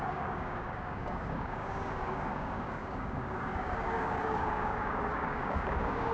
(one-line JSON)
{"title": "Pulaski Bridge, Long Island City, NY, Verenigde Staten - Bridge traffic", "date": "2019-11-04 16:33:00", "description": "Zoom H4n Pro", "latitude": "40.74", "longitude": "-73.95", "altitude": "4", "timezone": "America/New_York"}